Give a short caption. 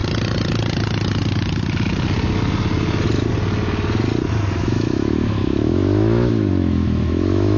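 Off-road motorcycle engine running continuously and revving up and down repeatedly as it rides.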